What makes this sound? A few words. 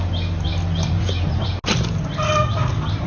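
bird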